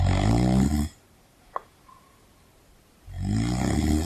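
A man snoring: two long snores about three seconds apart, with a faint click between them.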